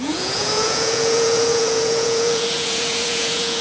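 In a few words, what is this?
vacuum cleaner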